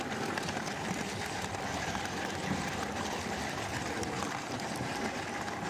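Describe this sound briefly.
S-gauge model train running, heard close up from a camcorder riding on the flat car: the Flyonel Docksider locomotive's electric motor with a steady hum and the wheels rolling on the track.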